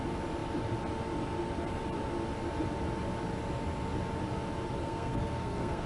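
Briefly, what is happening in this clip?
Onboard running noise of a TTC streetcar under way: a steady rumble of wheels on rails with a constant hum.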